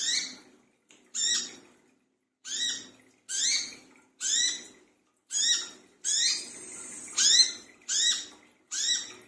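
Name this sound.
sunbird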